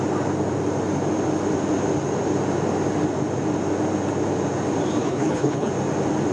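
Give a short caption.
Steady passenger-aircraft cabin noise during the climb after takeoff: engine drone and rushing air, with a low hum and a thin high whine held on top.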